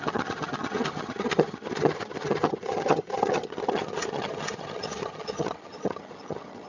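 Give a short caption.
Handling and cutting of wooden poles.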